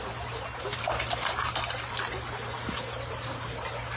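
Shallow stream water trickling, with a quick run of small splashes and ticks between about one and two seconds in.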